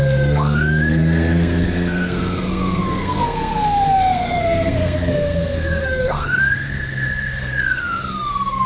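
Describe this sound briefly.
Emergency siren wailing in a repeating cycle.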